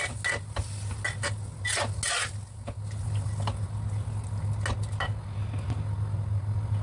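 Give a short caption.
Beef chunks sizzling in a stainless-steel wok.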